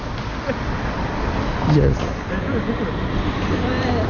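Steady city road traffic, motor vehicles driving past on the road alongside, with a continuous low rumble.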